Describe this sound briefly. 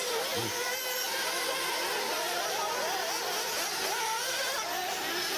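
Several 1/8-scale nitro RC off-road buggy engines racing at once, a high buzz that keeps rising and falling in pitch as the cars accelerate and brake around the track.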